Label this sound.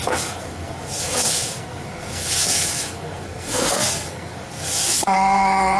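cat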